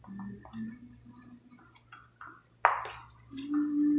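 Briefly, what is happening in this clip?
Metal spoon scraping and tapping against a plastic tub of thick flour batter while banana slices are coated.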